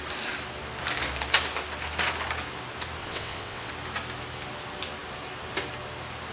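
Paper release liner being peeled off the 3M adhesive backing of a FlexDek deck pad: crackling and rustling paper, densest in the first two and a half seconds, then a few scattered ticks.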